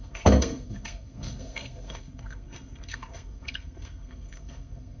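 A bowl of corn flakes set down on a kitchen worktop with a single thump about half a second in, followed by a run of small crunching clicks.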